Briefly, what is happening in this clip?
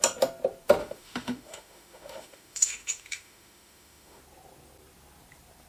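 Small metal parts clicking and clinking as a brass fitting is handled and taken out of a lathe's three-jaw chuck.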